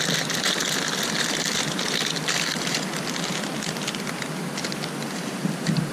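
Plastic bread bag crinkling and crackling as it is torn open by hand, busiest for the first three seconds, then fainter rustling.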